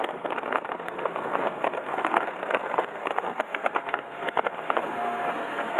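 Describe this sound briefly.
Powerboat engine running hard at racing speed, with wind and water rush on the onboard microphone.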